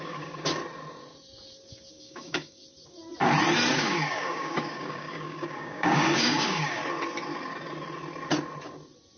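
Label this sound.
miter saw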